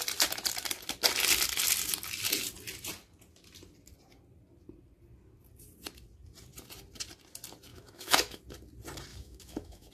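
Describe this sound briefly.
Chocolate bar wrappers torn open and crinkled by hand, a KitKat's plastic wrapper and inner foil among them, in irregular bursts of crackling and tearing.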